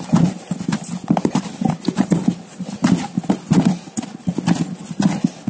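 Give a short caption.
Bread dough of wholewheat flour and oats being kneaded by hand in a metal bowl: a quick, irregular run of soft thuds and knocks as hand and sticky dough press and slap against the bowl.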